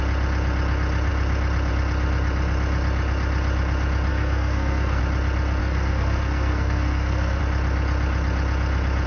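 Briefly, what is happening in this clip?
SkyTrak 10054 telehandler's diesel engine running steadily at idle.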